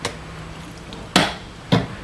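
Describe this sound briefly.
Metal hammer blows on a screwdriver wedged into the seam of a Tecumseh Peerless transaxle case, to split the case halves apart.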